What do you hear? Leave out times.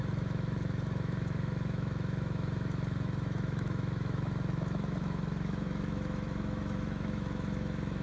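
A small engine running steadily.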